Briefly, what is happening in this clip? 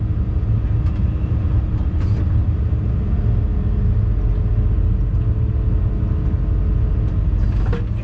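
Diesel engine of a 2018 Volvo EC220E 25-tonne excavator running steadily, heard inside the cab while its hydraulics work a paver-laying grab. A few sharp clicks and knocks come through.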